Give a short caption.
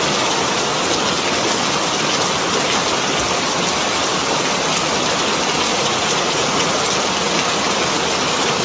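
A steady, even hiss like rain, with no breaks or changes.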